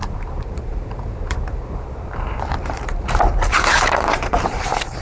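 A page of a picture book being turned by hand, a short papery rustle with a few crinkles about three and a half seconds in, lasting about a second. Before it there is only quiet room tone.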